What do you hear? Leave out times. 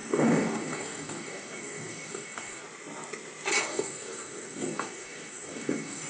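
Raw mutton pieces sizzling as they go into hot oil and whole spices in an aluminium pressure cooker, with a few sharp clinks of the steel ladle and bowl against the pot.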